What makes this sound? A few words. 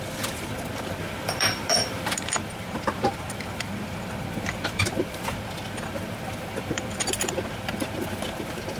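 milling machine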